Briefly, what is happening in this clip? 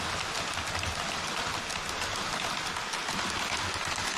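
HO scale model trains running over a model truss bridge: a dense, steady clatter of wheels over the track joints with the whir of the motors.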